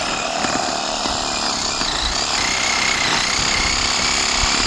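A Ryobi cordless power tool switches on abruptly and runs steadily under load, a whining motor over a rough cutting noise.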